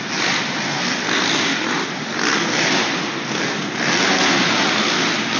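Motocross bikes racing around an indoor dirt track, their engines revving up and easing off over and over. The sound is heard inside an enclosed arena.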